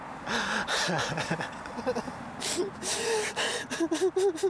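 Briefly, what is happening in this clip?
A man crying.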